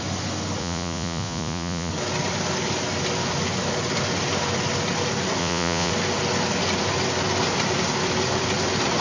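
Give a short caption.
Kubota WRH1200A Agri Robo combine harvester running steadily as it cuts grain, a constant engine and machinery drone with a steady low hum.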